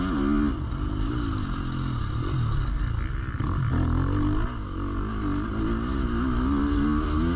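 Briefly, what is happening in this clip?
Motocross dirt bike engine at speed on a track, its pitch rising and falling again and again as the rider opens and closes the throttle and shifts gears, heard from on board the bike.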